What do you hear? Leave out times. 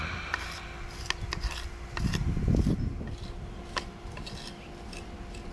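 Scratching and rubbing of a hand-held marker or pencil drawn along the surface of a marble paver, with scattered small clicks.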